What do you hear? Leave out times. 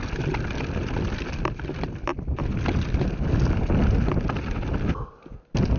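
Downhill mountain bike at speed on a rough dirt and rock trail: a constant rumble of tyres over the ground with frequent sharp knocks and rattles from the bike as it hits bumps.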